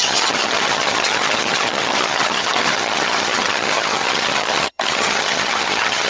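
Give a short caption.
Steady rain falling, an even hiss throughout.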